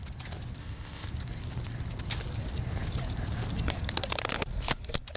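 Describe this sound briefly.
Steady low rumble and handling noise on a handheld camera's microphone while walking.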